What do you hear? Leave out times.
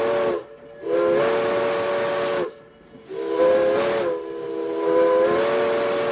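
Steam locomotive's chime whistle sounding a chord in four blasts, long, long, short, long: the standard grade-crossing signal. A steady hiss of steam and the running train surrounds it.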